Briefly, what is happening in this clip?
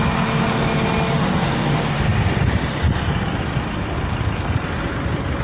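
Steady engine and hydraulic hum of a truck-mounted aerial work platform as its boom slews.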